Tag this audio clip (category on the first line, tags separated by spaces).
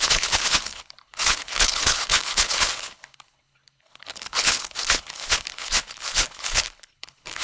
Sound effects > Objects / House appliances
bag candy container crinkle foley plastic shake snack twist wrap wrapper wrapping